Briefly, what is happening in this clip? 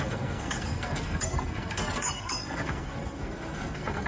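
Amusement-ride machinery running: a steady low rumble.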